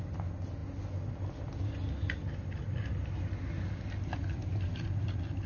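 Plastic toy animals and their clear plastic bag being handled: scattered light clicks and rustles over a steady low hum.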